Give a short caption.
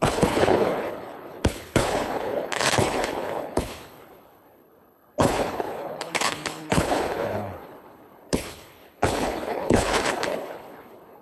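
A Pro Line 'Brocade to Red Mines' firework cake firing shot after shot: sharp reports, singly and in quick clusters, each trailing off in a fading hiss.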